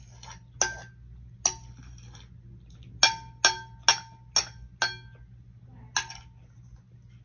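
Spoon and fork clinking against a plate, about nine sharp, ringing clinks with a quick run of five in the middle.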